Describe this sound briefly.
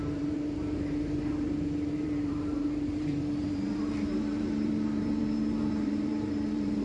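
Felder CF 731 combination machine's 315 mm circular saw running free with no cut: a steady motor hum and a high whine.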